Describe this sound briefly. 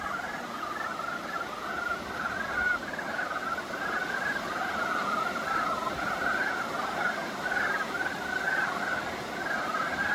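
A dense chorus of many frogs calling over one another without a break, a warbling chatter of overlapping calls.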